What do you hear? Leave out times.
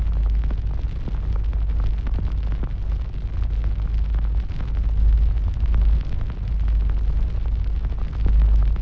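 Fire burning: a steady low rumble with dense crackling.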